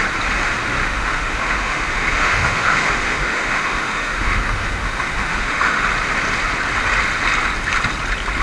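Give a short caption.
Sea water sloshing and gurgling steadily around a kayak being paddled.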